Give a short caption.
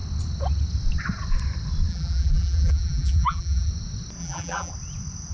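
Wild Osceola turkey gobblers gobbling repeatedly, short sharp calls coming in scattered bursts, some in quick runs of several, over a steady high-pitched hum and a low rumble.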